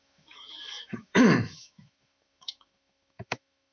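A man briefly clears his throat, one short voiced sound falling in pitch, about one and a half seconds in. It is followed by a few faint computer mouse clicks near the end, two of them in quick succession.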